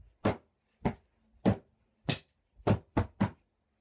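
Drumsticks striking in a slow, steady beat, about one hit every half-second, closing with three quicker strikes near the end.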